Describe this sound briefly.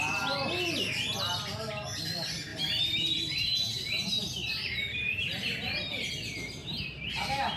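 Many caged songbirds singing at once: a dense, overlapping chorus of chirps, trills and whistles.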